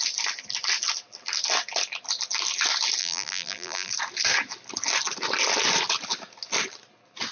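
Foil wrapper of a Bowman Draft baseball card pack crinkling and tearing as it is opened by hand: a dense crackle for about seven seconds. Then a few soft clicks as the stack of cards is handled.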